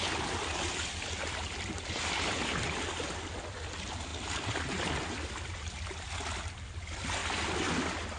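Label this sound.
ocean waves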